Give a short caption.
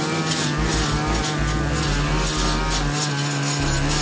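A 42cc two-stroke brush cutter running steadily at working speed, its blade cutting through grass and weeds.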